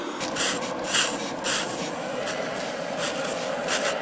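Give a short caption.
About ten short hisses of a hand trigger spray bottle squirting water onto a red-hot Zircaloy tube, over the steady hiss of an acetylene torch.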